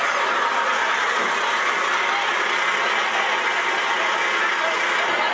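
ERF lorry's diesel engine running as it hauls a fairground load slowly past at close range, under the steady chatter of a crowd of onlookers.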